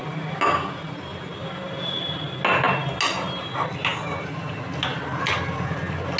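Metal spoon clinking against a ceramic bowl while stirring a thick zucchini-and-flour batter: about ten sharp, irregular clinks from about half a second in.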